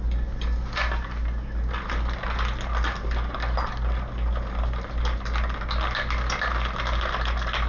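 Shaker bottle being handled and its lid fitted on: a sharp knock about half a second in, then a run of small clicks and rattles.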